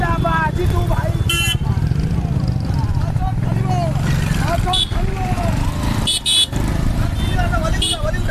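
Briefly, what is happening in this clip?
Motorcycle and car engines rumbling under many voices shouting.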